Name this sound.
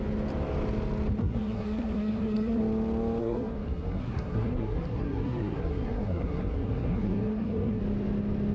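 car engine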